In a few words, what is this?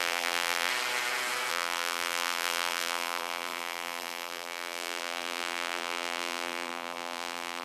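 quadcopter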